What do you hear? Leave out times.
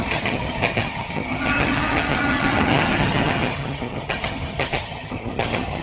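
Passenger train running at speed, heard from on board: a steady rumble with the repeated clickety-clack of the wheels over the rail joints.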